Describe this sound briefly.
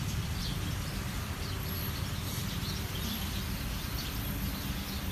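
Street traffic noise: a steady low rumble of cars and motorbikes passing on a city road.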